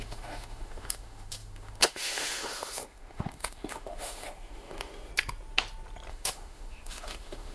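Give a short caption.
Close-miked eating of snail curry with rice and crunchy salad.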